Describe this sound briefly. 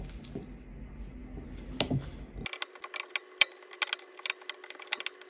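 Fingers rubbing and squeezing damp shiratamako (glutinous rice flour) crumbs in a glass bowl as it is kneaded into dough.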